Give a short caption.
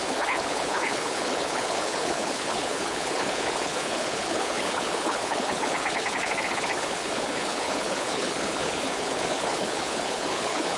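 River rapids rushing.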